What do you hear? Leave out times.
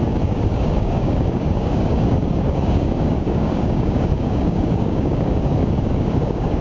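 Steady wind rush on the microphone of a Honda VFR800X motorcycle riding at constant road speed, a loud even noise mostly low in pitch, with the bike's running sound mixed in and no gear changes or revving.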